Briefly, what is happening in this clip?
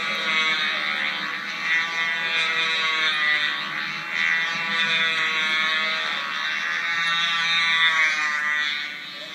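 Two-stroke glow engine of a control-line stunt model airplane buzzing at high pitch as it flies its circles.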